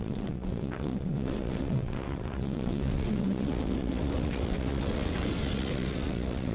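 Wind buffeting the microphone of a camera on a moving bicycle, with the noise of a bus passing close alongside, louder from about two and a half seconds in.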